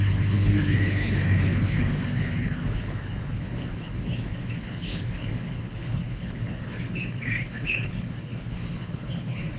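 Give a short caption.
Outdoor ambience with a steady low hum.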